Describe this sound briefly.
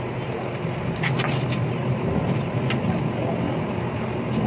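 Mostly quiet.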